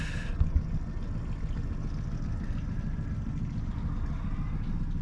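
Boat motor idling, a steady low rumble, with a brief rustle at the start.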